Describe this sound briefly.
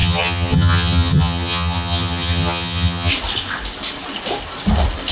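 Irregular light clicks and taps, with a few dull thumps.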